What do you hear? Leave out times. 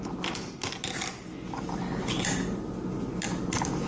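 Plastic toy quarry playset being handled: irregular clicks, clacks and knocks as its lift, ramp and other plastic parts are moved and a toy engine is set down and pushed across it.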